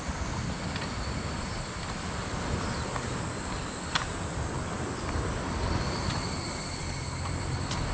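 Insects chirping steadily with a high, thin tone, over a low rumble and a few faint clicks.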